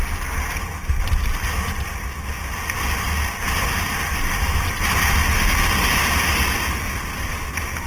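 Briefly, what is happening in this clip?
Wind buffeting a helmet-mounted action camera's microphone and mountain bike tyres rolling over loose gravel and dirt on a fast descent, a steady rushing noise that swells and fades with speed, with the odd knock from bumps in the trail.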